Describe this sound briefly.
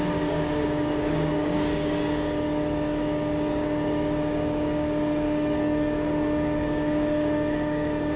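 Engine of a piece of tree-service machinery running steadily at speed.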